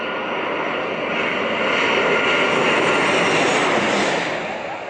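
Boeing 737 jet airliner on final approach, gear down, passing low overhead. Its twin turbofan engines grow louder to a peak about two to four seconds in, then a high whine drops in pitch as it passes and the sound fades away.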